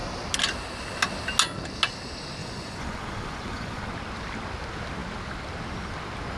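Four sharp metallic clicks with a short ring, the loudest about one and a half seconds in, from handling a metal mess tin on a portable gas stove. After them comes a steady, faint outdoor hiss of wind and river water.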